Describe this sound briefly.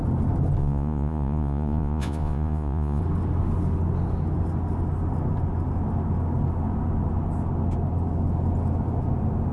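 Steady road and engine drone inside a car cabin while driving on an expressway.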